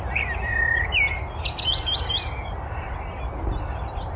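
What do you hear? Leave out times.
Wild songbirds chirping and singing.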